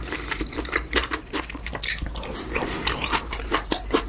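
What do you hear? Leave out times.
Close-miked mukbang eating sounds: wet chewing and lip-smacking clicks of a mouthful of spicy mixed noodles with sea squirt, and the sticky squelch of chopsticks tossing noodles in a glass bowl.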